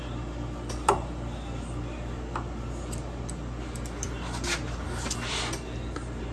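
A few faint clicks and taps of steel dial calipers being set against a rifle barrel's tenon, the sharpest about half a second in, over a low steady hum.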